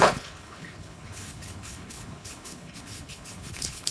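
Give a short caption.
Aerosol spray paint cans hissing in many short bursts as paint is sprayed onto a canvas, with about five sharp knocks in between.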